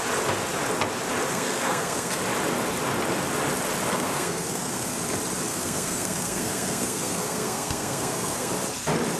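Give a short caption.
Tap water pouring steadily into a stainless steel sink while abalone are scrubbed under the stream with a plastic brush, the bristles rubbing against the shells in a few rougher stretches.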